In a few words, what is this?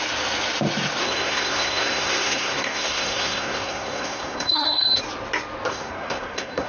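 frying pan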